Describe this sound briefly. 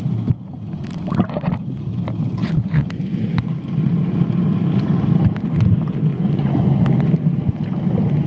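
Underwater sound picked up through a camera's waterproof housing: a steady muffled low rumble of water, with scattered sharp clicks and crackles.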